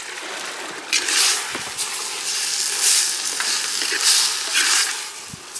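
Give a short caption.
Pounded country chicken sizzling as it fries in oil in a clay pot while it is mixed by hand and stirred.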